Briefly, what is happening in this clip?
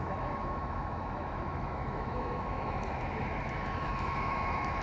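HO scale model freight train running on the layout track: a steady rumble of wheels on rail.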